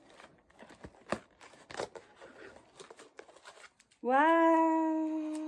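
Cardboard snack box being opened and handled, with scattered clicks, rustles and small tearing sounds. About four seconds in, a loud drawn-out 'aaah' is held for about two seconds, slowly fading.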